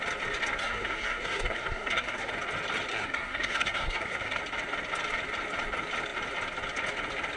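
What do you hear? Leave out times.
Vintage tractor engine running steadily under way through a hayfield, with a fine even pulse from its firing.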